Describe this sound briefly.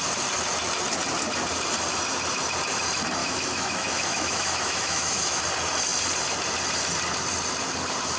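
Diesel engines of hydraulic excavators working in rock, the nearest a Caterpillar 320D2, running steadily under load.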